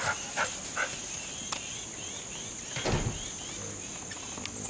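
Steady high-pitched drone of an insect chorus, with a few short sharp sounds in the first second and a louder low sound about three seconds in.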